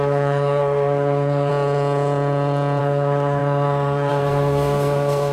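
A ship's horn sounding one long, steady blast.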